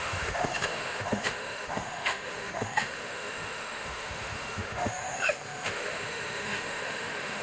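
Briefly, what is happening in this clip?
Plastic clicks and knocks as the vacuum cleaner's top cover is snapped shut.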